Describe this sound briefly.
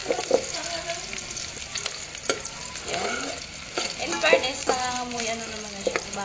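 Sliced onions sizzling in oil in a rice cooker's aluminium pot, with a metal spoon scraping and stirring them. Intermittent sliding, pitched sounds come and go in the background and make up the loudest moments.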